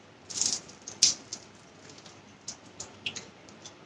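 A crisp fried spring roll crunching: a short crunch about half a second in, a sharp crack just after a second, then scattered light crackles and ticks.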